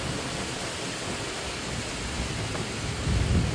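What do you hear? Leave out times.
Wind rushing over the microphone and water noise of a boat running at speed, with the low drone of its Yamaha 250 four-stroke outboard underneath.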